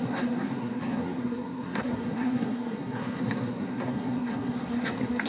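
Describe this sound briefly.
Fine-point Sharpie marker writing on paper: faint, short strokes at irregular intervals, over a steady low hum.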